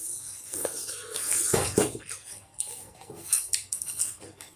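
Metal spoons clinking and scraping in small ceramic soup bowls as two people eat noodle soup, in scattered light clicks with a louder one about two seconds in.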